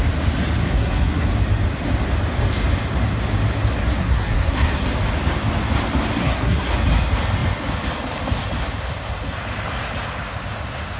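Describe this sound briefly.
CSX freight train of autorack cars rolling past: a steady rumble of steel wheels on the rails with scattered sharp clanks.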